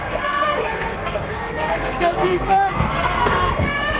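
Many indistinct voices calling and talking at once across an outdoor lacrosse field, players and onlookers overlapping with no single clear speaker.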